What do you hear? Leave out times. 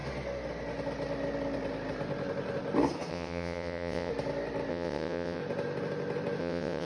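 KTM 50 SX Mini's small two-stroke engine catches and idles steadily.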